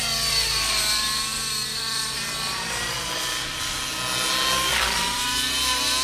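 Align T-Rex 700N nitro radio-controlled helicopter flying 3D aerobatics: its glow engine and main rotor give a steady, high engine whine with rotor noise. The pitch slides up and down throughout, with two sharp swings up and back down, just after the start and about four and a half seconds in.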